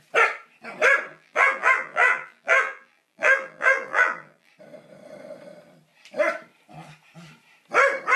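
A dog barking at a crawfish: some fifteen short, sharp barks in quick runs, with a break about four and a half seconds in.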